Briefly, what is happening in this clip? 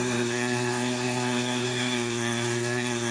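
Gas-powered ice auger engine running steadily as the auger bores into lake ice.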